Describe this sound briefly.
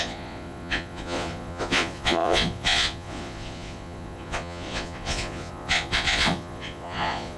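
Box-end wrench clicking and clinking on the small case nuts and studs of a VW Type 1 engine case as the nuts are worked loose.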